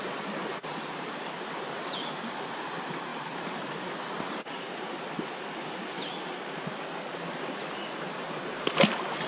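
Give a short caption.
Creek water flowing steadily.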